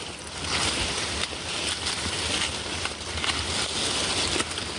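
Heavy monsoon rain falling steadily: an even hiss with faint scattered patters.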